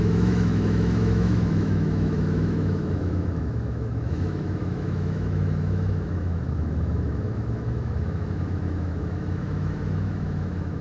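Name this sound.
engine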